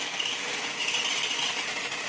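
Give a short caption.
DHK Zombie 8384 brushless motor and drivetrain spinning the wheels free in the air.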